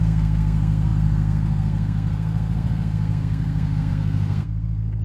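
Swapped-in 392 (6.4-litre HEMI) V8 in a Jeep Gladiator running at a steady low speed, an even low engine note with no revving.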